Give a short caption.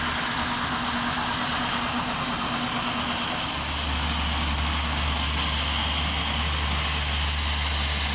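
Sentinel geared steam locomotive drawing its train slowly in, growing steadily louder as it nears.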